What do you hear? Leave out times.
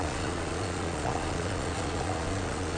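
Aquarium pump humming steadily over a wash of moving water.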